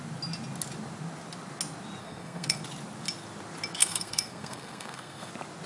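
Aluminium quickdraw carabiners and the climbing rack on a harness clinking in a run of faint metallic clicks. The sharpest cluster comes about three and a half to four seconds in, as the quickdraw is clipped onto a bolt hanger.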